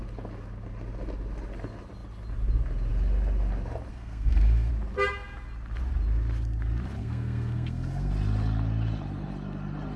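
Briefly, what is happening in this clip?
An SUV's engine running low and steady as it manoeuvres.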